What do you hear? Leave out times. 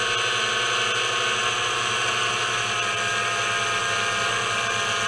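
Small quadcopter drone's electric motors and propellers whining, heard from the drone's own onboard camera, with several steady tones that waver in pitch as it manoeuvres.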